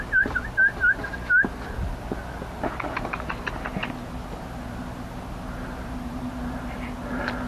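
A person whistling a quick string of about six short, pure, up-and-down notes, then stopping. About two and a half seconds in there is a rapid run of about eight short ticks, and a few more come near the end.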